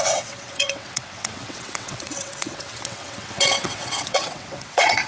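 Metal cooking utensils clinking and scraping against camp cookware while stirring and handling food: a handful of short, irregularly spaced clinks and brief scrapes.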